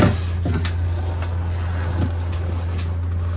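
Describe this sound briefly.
A steady low hum of running onboard equipment, with several knocks and bumps from handling things in a compartment.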